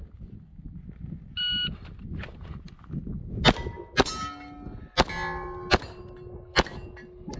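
A shot timer beeps once about one and a half seconds in. A pistol then fires five shots over about three seconds, and each hit sets a steel plate ringing, the ring of the later plates hanging on after the last shot.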